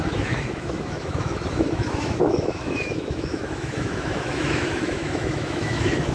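Motorcycle engine running steadily while riding along a street, with wind rushing over the microphone. There is a brief knock about two seconds in.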